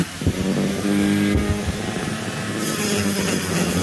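Handheld die grinder with a burr cutting into the transfer port of an Echo CS-670 chainsaw cylinder while the port is being ported. Its steady whine breaks off a moment in and goes uneven as the bit works the metal, with a few sharp clicks about one and a half seconds in.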